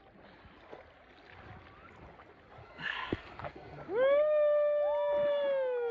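A brief shout, then a woman's long held yell that rises at the start and falls away at the end, as she rides a zipline down into the river. Moving water can be heard underneath.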